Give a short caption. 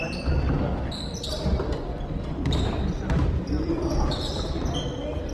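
Badminton being played on several courts in a large wooden-floored sports hall: sharp racket hits on shuttlecocks, short high shoe squeaks on the floor and the chatter of players, all echoing in the hall.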